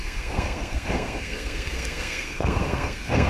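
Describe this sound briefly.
Hobie 16 catamaran hulls driving through choppy surf: uneven rushing splashes of water against the hulls, with wind noise on the microphone.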